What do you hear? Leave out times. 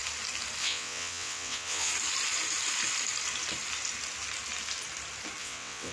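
Medu vada batter deep-frying in hot oil in a kadai.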